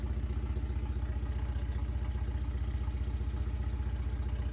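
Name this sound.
car engine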